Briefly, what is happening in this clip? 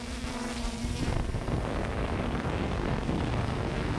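Small camera drone's propellers and motors running in flight, heard from the drone's own onboard camera: a loud, steady whirring hum with a faint steady tone, mixed with wind buffeting the microphone.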